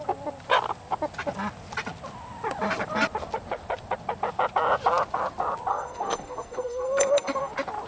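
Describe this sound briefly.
A mixed backyard chicken flock clucking and squawking as juvenile hens are put in with the older birds.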